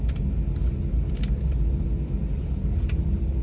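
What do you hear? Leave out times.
Cabin noise of an Airbus A320-family airliner taxiing: a steady low rumble of engines and wheels with a steady hum.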